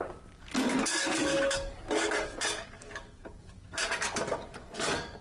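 Stainless steel pneumatic line magnet housing clanking and rattling as its DESTACO toggle clamps are released and the housing door is swung open: several spells of metal-on-metal clanks, the first and loudest about half a second in, one ringing briefly.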